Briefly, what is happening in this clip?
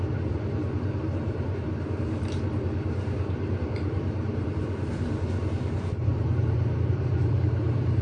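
Electric toothbrush motor running with a steady buzzing hum.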